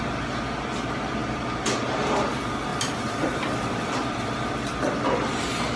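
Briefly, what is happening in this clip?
Steady rumble of kitchen equipment, with a few short clicks and knocks from metal skewers being handled.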